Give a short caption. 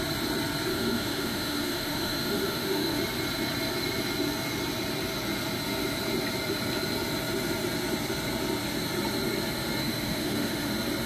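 Toilet tank refilling after a flush: the fill valve runs with a steady hiss of water and a thin high whistle.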